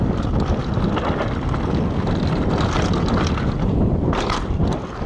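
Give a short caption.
Downhill mountain bike ridden fast over a dirt and root trail: heavy wind rush on the camera's microphone, knobby tyres rumbling on the dirt, and the bike rattling with frequent sharp knocks over bumps.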